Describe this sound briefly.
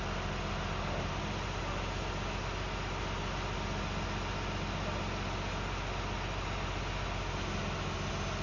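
Wheel loader's diesel engine idling.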